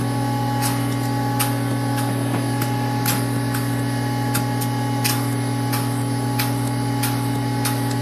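DermaSweep microdermabrasion machine running with its vacuum handpiece in use: a steady hum with faint, regular ticks well under one a second.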